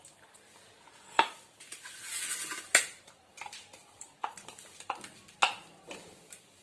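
Stainless-steel mixer-grinder jar being handled and tipped out, with about five sharp metal clinks and knocks spread through, and a short scraping rustle about two seconds in. The jar is being emptied of ground masala paste.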